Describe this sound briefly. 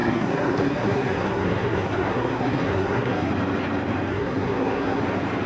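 Pacific National grain train departing.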